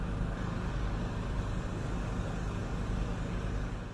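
Steady outdoor background rumble with a faint hiss, even throughout, with no distinct events.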